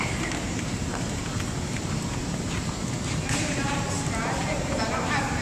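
Indistinct, echoing chatter of several people in a gymnasium, with a few scattered sharp knocks.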